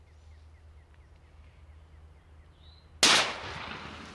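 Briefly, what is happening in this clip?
Songbirds chirping faintly.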